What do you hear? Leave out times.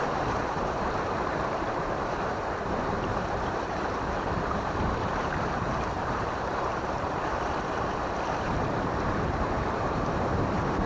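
Steady wash of sea surf against a rocky shore, mixed with wind.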